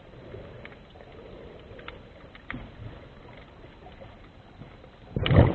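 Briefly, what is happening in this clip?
Muffled underwater ambience picked up through a camera housing: faint scattered clicks over a low hiss.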